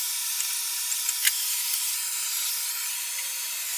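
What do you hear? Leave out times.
Oxy-fuel torch flame hissing while brazing a cracked cast iron lathe tailstock, the hiss louder in long stretches and dropping back in between as the flame is worked on and off the part. A few sharp clicks.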